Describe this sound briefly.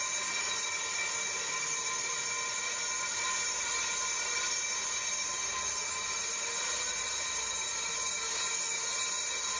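On-car brake lathe running, spinning an Opel Zafira C Tourer brake disc while its cutting tool skims the rotor face: a steady motor whine with several fixed tones and a strong high hiss.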